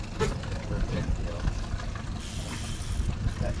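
Boat's small outboard kicker motor running steadily at trolling speed, a low rumble, with a man laughing about a second in and a brief hiss a little past the middle.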